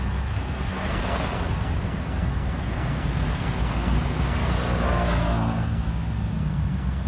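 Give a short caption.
Road traffic going by close at hand.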